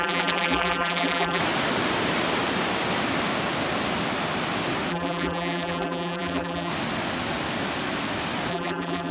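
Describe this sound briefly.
Nugget Falls, a large waterfall, rushing loudly and steadily.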